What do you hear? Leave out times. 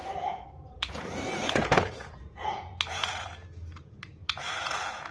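Toy RC stunt car running in short bursts, its plastic body and wheels clattering and scraping on a hard floor as it flips and spins.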